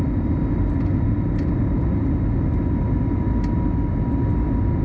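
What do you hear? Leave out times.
Airbus A320neo cabin noise in flight, heard beside the wing and engine: a loud, steady, low-pitched noise of engine and airflow with a thin, steady high tone above it.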